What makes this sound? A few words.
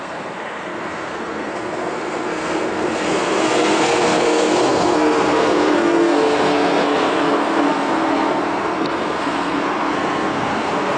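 engine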